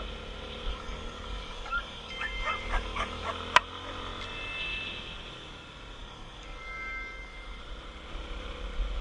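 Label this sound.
dog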